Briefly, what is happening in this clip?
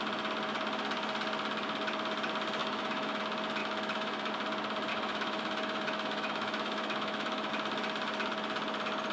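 Film projector running: a steady motor whirr with fast, even mechanical clatter and a constant hum.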